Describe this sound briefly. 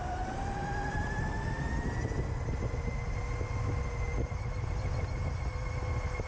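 Electric go-kart motor whining at full drive, its pitch rising and falling again and again as the kart speeds up on the straights and slows into the corners, over a heavy low rumble.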